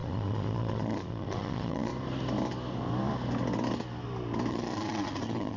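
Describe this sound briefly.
Suzuki RM125 two-stroke single-cylinder dirt bike engine heard from the bike itself, revving up and down with the throttle at trail speed. Repeated clattering and rattling runs through it as the bike crosses rocks and ruts.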